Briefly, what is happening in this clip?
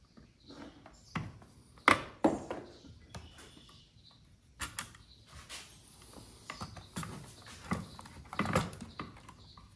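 Irregular clicks, taps and knocks of hard plastic parts and wire connectors being handled in a trolling motor's foot-pedal housing as a replacement control board is fitted.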